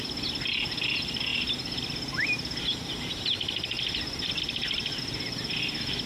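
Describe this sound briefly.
Bush ambience: a continuous high insect trill.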